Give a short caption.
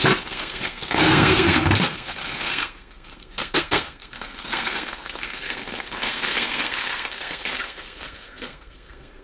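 Clear protective plastic film being peeled off a stainless-steel fridge door, crackling and tearing in irregular spurts as it pulls away from the metal, with several louder rips.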